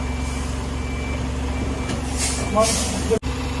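A vehicle reversing alarm sounds repeated high-pitched beeps over the low, steady hum of an idling diesel engine. The source is most likely a terminal tractor backing a semi-trailer onto a rail pocket wagon.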